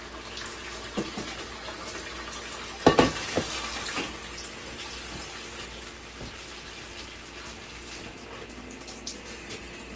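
Kitchen faucet running steadily, with a few knocks and clanks of cookware. The loudest clatter comes about three seconds in.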